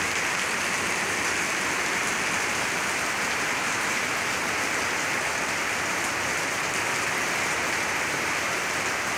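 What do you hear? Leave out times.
Heavy downpour falling steadily, an even, dense hiss of rain.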